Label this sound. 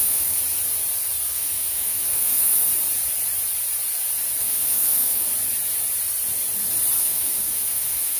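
spray gun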